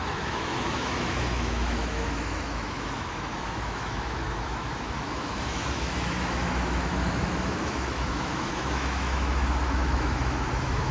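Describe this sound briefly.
Road traffic.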